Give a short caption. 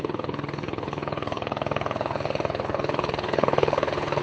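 AS350 Squirrel rescue helicopter's rotor and turbine running steadily as it descends and touches down.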